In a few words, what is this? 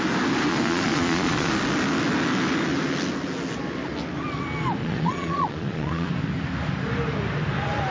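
motorcycles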